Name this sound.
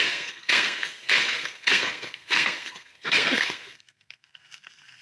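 laughter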